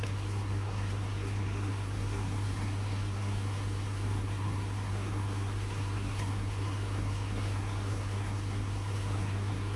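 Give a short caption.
Steady low electrical hum of running pond equipment in the filter shed.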